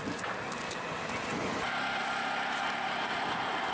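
A road vehicle's engine running steadily, setting in about two seconds in, with a brief click about a second in.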